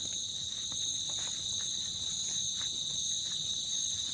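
Dense chorus of night insects: a steady, shrill, high-pitched trilling from many insects at once. Over it, one insect chirps in short pulses, about three a second.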